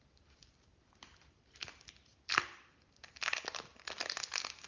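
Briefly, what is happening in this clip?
Thin plastic bags crinkling and tearing as they are pulled open and peeled off soft modelling clay. The crackling comes in irregular bursts.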